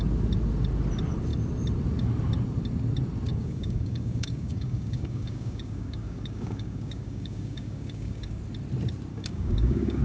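Car cabin noise while driving: a steady low engine and road rumble that swells louder about nine and a half seconds in, with a sharp knock just before the end. Faint rapid high ticks run through the first half.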